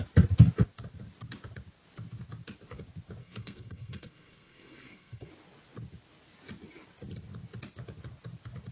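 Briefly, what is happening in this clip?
Typing on a computer keyboard.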